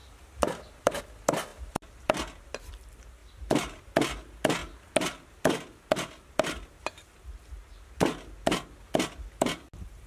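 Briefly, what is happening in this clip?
Cleaver chopping pork into mince on a thick round wooden chopping board.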